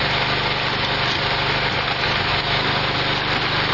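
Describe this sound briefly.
Pothole-filler mixer running steadily, churning a batch of cold-mix bitumen filler, with a constant low hum and a dense gritty rattle throughout.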